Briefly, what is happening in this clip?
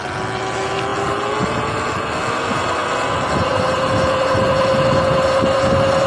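Sur-Ron electric dirt bike's motor whining while riding on pavement.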